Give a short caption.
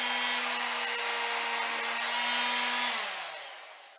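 Handheld electric sander running steadily as it sands a pickleball paddle's handle down to size, the motor's hum mixed with the rasp of sandpaper on the handle.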